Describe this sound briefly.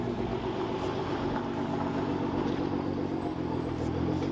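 Nissan GT-R R35's twin-turbo V6 idling through a loud aftermarket exhaust.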